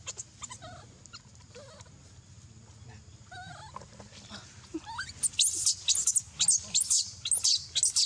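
Baby monkey crying: faint little squeaks at first, then from about five and a half seconds in a rapid run of loud, shrill screams, two to three a second.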